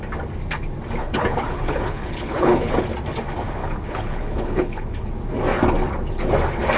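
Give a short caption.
Bare feet treading laundry in a plastic basin of soapy water: irregular squelching and sloshing with splashes as the clothes are stomped.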